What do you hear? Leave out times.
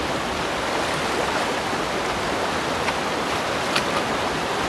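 Steady rush of a fast, shallow river running over rocks.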